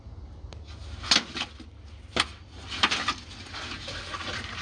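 A few sharp knocks and clicks on a wooden lizard enclosure as metal feeding tongs and feeding lizards strike the wood, the strongest about one and a half seconds in and around two and three seconds in, followed by a rustling scrape near the end.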